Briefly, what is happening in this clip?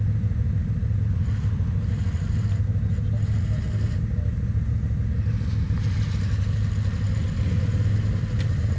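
Quad (ATV) engine idling steadily close by, a constant low rumble, with another quad's engine revving at times as it works through a muddy trench.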